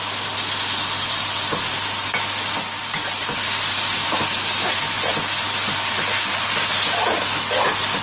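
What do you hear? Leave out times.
Raw chicken pieces sizzling in hot oil and fried onions in a metal pan.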